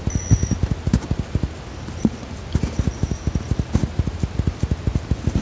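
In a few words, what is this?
hummingbird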